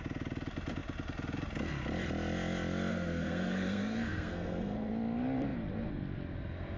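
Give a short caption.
Enduro motorcycle engine being ridden hard, its pitch climbing under throttle and dropping back again and again as the rider accelerates and eases off.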